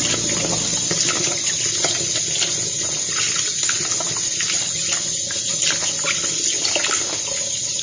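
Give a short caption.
Tap water running into a plastic bowl in a stainless-steel sink, steady, with small splashes as hands swish peeled shrimp through the water to rinse them.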